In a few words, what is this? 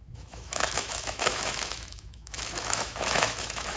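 plastic sleeves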